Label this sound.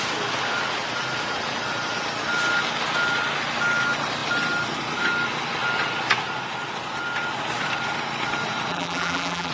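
backup alarm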